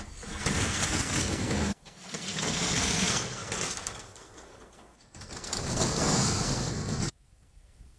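Corrugated metal roll-up garage door rattling as it rolls, in three long stretches, two of which cut off suddenly.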